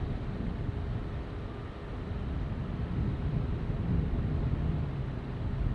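Steady low rumble of a jet aircraft's engines, with a few faint steady tones above it, mixed with wind on the microphone.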